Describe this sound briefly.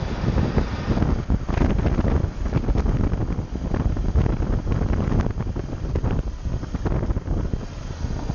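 BMW motorcycle riding at road speed with wind buffeting the microphone.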